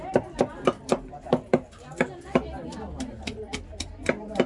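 Heavy knife striking a fish on a wooden log chopping block in quick repeated strokes, about three or four a second, with a lighter, sparser stretch in the middle.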